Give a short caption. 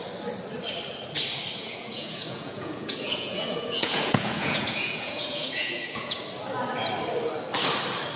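Badminton doubles rally: racquets hitting the shuttlecock again and again in short, sharp, irregular smacks over steady crowd chatter in a reverberant hall.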